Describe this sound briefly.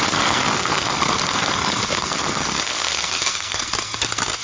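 Firework fountains hissing steadily as they spray sparks.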